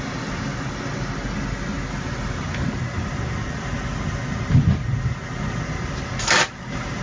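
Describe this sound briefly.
Steady rumble of a Talgo Series 8 train car running at speed, heard inside its restroom.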